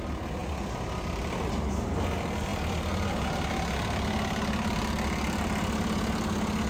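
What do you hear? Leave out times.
Fire truck's diesel engine idling, a steady low rumble.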